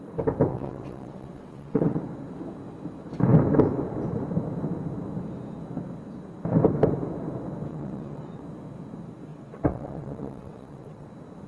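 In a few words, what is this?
fireworks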